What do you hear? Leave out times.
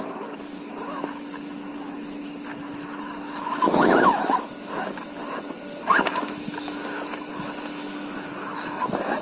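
An Axial Wraith RC rock crawler's electric motor and gears whining as it crawls over rock, with scrapes and knocks from its tyres and chassis and a few louder knocks.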